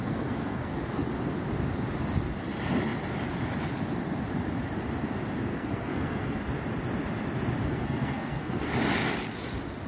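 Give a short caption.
Sea waves breaking and washing over flat rocks, with wind rumbling on the microphone.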